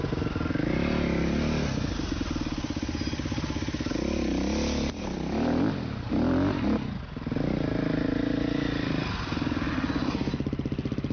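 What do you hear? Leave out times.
Dirt bike engine running under load, its pitch rising and falling again and again as the throttle is worked.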